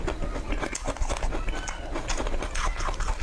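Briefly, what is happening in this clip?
A person chewing a soft, crumbly tartary-buckwheat snowflake pastry: a fast, irregular run of small mouth clicks and smacks.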